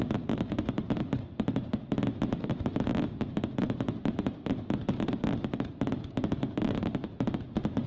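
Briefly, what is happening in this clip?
Aerial firework shells bursting in a dense, rapid barrage, one bang overlapping the next with only brief lulls.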